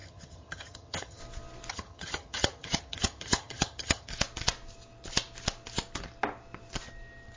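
A deck of oracle cards being shuffled by hand: a quick, irregular run of light card clicks and slaps that thins out near the end.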